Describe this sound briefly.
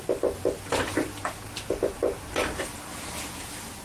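Light metal clicks and knocks as a pry bar levers against a seized brass pump valve stem clamped in a vise.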